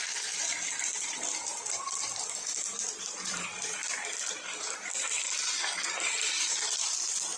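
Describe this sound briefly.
Pani puri dough discs deep-frying in hot oil.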